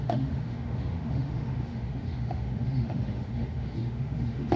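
Low, steady rumble of a car idling while stopped at a red light, with small birds chirping irregularly outside. Two sharp clicks, one near the start and one near the end.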